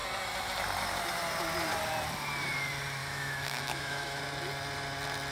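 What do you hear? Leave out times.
Nitro engine and rotor of a SAB Goblin 700 Nitro RC helicopter running.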